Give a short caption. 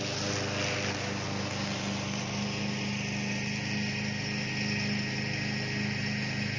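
Country Clipper riding mower's engine running steadily at one pitch while mowing, its blades turning on the newly made spindle.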